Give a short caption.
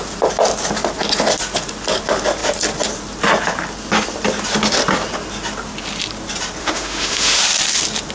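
Hands handling a handmade paper-and-cardboard mini album.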